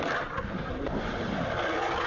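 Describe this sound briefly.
Skateboard wheels rolling and carving over the concrete of an empty pool bowl: a steady rolling noise broken by a few sharp knocks from the board.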